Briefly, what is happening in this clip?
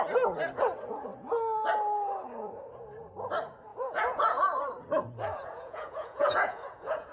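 Several street dogs barking and howling over one another.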